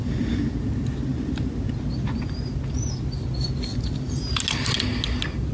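Small die-cast toy cars handled in the fingers: faint scattered clicks, then a short cluster of clicks and taps about four and a half seconds in as the cars are turned over. A low steady room hum and a few faint high chirps sit underneath.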